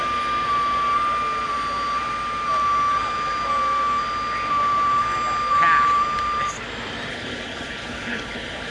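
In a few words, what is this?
backup alarm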